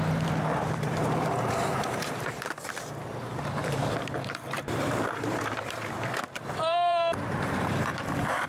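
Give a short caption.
Skateboard on concrete: wheels rolling, with repeated sharp clacks of the tail popping and the board landing as flatground tricks are tried.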